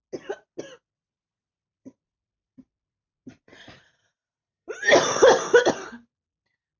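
A person coughing and clearing their throat: two short coughs near the start, a few faint small sounds, then a longer, louder coughing fit about four and a half seconds in.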